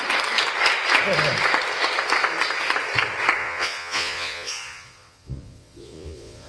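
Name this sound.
applause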